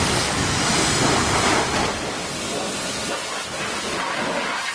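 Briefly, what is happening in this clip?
High-pressure water jet spraying onto a truck's engine bay, a loud steady hiss with spatter.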